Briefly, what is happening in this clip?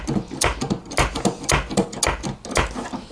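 Jack under a 1/6-scale tank hull being let down.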